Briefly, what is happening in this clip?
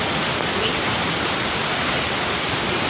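Steady heavy rain falling on coconut palm fronds, an even hiss.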